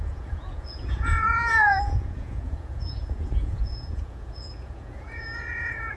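Stray cat meowing twice, long mournful meows: one about a second in that falls in pitch at its end, and another near the end.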